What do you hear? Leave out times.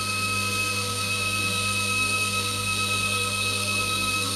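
CNC milling machine's spindle running steadily with an even whine while a small ball end mill takes a light 3D scallop finishing pass around an aluminium pocket.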